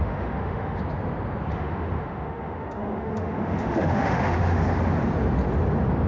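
Steady traffic rumble from vehicles on a freeway overpass, with a brief louder swell about three and a half seconds in.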